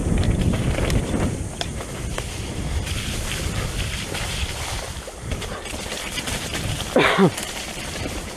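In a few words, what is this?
mountain bike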